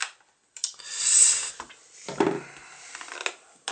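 Screwdriver prying and scraping at a trading-card starter deck's packaging: scattered clicks, a loud hissing scrape about a second in, a knock about halfway through and more clicks near the end.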